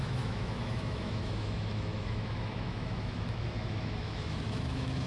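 Steady street traffic noise with a constant low engine hum.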